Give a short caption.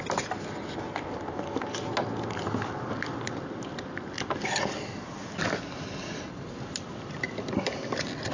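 Irregular small clicks, taps and scrapes of hand work on a motorcycle turn signal lamp: a screwdriver turning the lamp's small screw and the plastic lamp, stalk and metal bracket being handled.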